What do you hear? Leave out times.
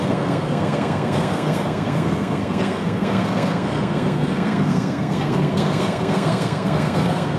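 Steady running noise of a vehicle in motion.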